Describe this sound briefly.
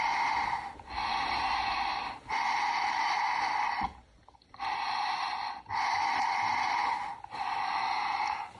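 Breathing through an Avon M50 gas mask, picked up and made louder by its powered voice amplifier.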